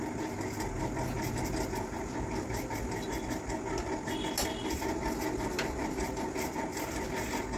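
A hand screwdriver turning a screw into a metal wall hook rail, with faint scraping ticks and a single sharp metallic click about four and a half seconds in, over a steady background hum.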